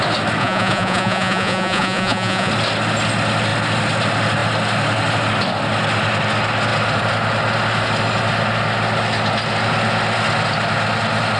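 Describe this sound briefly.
Farm tractor engines running steadily while pulling round balers, a continuous even drone with no change in pace.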